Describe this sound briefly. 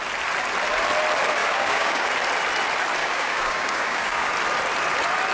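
Two single sharp hand claps.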